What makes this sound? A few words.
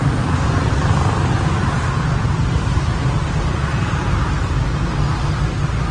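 traffic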